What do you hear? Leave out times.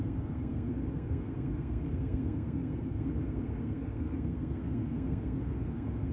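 Steady, even fume hood ventilation noise, a low rumble of airflow and fan.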